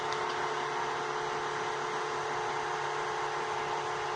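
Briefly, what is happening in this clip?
Engine of a 70-ton mobile crane running steadily under load as the crane makes a lift: a constant drone with several held tones that does not change.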